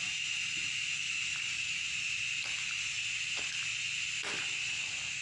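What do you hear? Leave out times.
Gas torch flame hissing steadily as it heats a seized oil gallery plug in a cast-iron engine block, with a few light metallic clicks.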